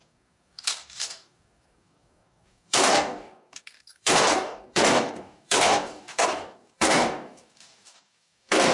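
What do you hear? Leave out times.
Glock 34 9mm pistol fired about a dozen times at an unhurried pace, each shot a sharp crack with a ringing tail off the walls of an indoor range.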